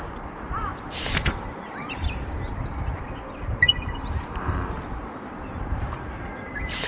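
Outdoor pond-bank ambience: wind rumbling on the microphone, a bird calling a few times early on, a brief rustle about a second in, and a short rushing whoosh near the end.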